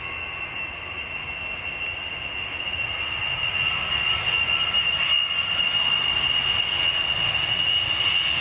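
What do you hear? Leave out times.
Tupolev Tu-154 tri-jet airliner's three rear-mounted jet engines at takeoff power.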